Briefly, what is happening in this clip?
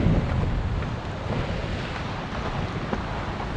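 Sea surf washing against a rocky shore, with wind buffeting the microphone.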